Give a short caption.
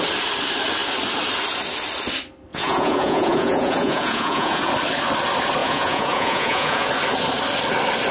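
Langmuir Crossfire plasma table's torch cutting 18-gauge sheet metal at 70 inches per minute: a loud, steady rushing hiss of the arc and air.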